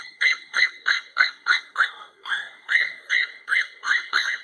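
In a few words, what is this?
seriema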